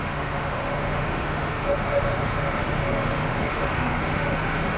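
Motorbike ride through city traffic: a steady low engine hum with road and wind noise.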